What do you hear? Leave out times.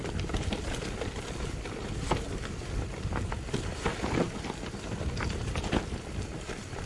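Mountain bike descending a rocky forest trail: tyres crunching over loose stones, with frequent short knocks and rattles from the bike as it hits rocks, over a rush of wind on the microphone.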